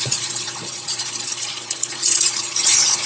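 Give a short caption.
Floured chicken breast frying in hot oil in a cast-iron skillet: a quiet sizzle with scattered pops and crackles.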